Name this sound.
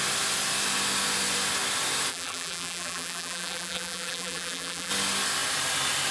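grinder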